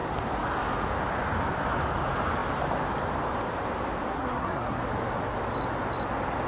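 Steady outdoor background noise, a low rumble and hiss, with two short high chirps near the end.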